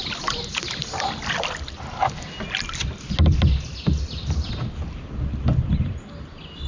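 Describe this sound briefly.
Kayak paddling: the paddle blades dip and splash in the water stroke after stroke, with water dripping off the blades.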